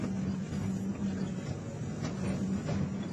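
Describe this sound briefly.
Excavator's diesel engine running steadily under load while its hydraulic shear attachment cuts scrap sheet metal and steel framing, with irregular sharp metal clanks and cracks over the engine drone.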